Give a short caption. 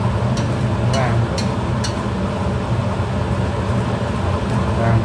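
Whole shrimp frying in hot oil in a stainless steel pan, a steady sizzle as they firm up and turn golden, with a steady hum beneath.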